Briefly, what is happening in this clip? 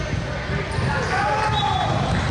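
Basketball game sounds: a ball bouncing on an indoor court, with players and spectators calling out indistinctly in the background.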